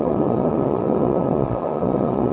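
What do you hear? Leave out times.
High-power leaf blower running steadily, blowing air through a dryer vent duct, with a steady high whine over the rush of air.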